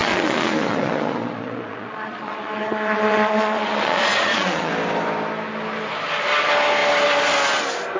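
Sports prototype race cars running flat out and passing one after another, their high-revving engine notes falling in pitch as each goes by and swelling loudest twice.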